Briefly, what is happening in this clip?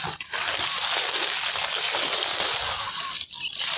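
Leaves and branches rustling and crackling close to the microphone as a climber moves in a tree.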